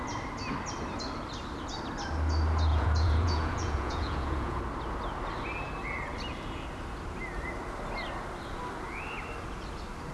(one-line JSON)
{"title": "Beselich, Niedertiefenbach - quiet village ambience", "date": "2014-04-22 16:30:00", "description": "a well know place from long ago. villages's ambience, afternoon in spring, from slightly above.\n(Sony PCM D50, Primo EM172)", "latitude": "50.44", "longitude": "8.13", "altitude": "203", "timezone": "Europe/Berlin"}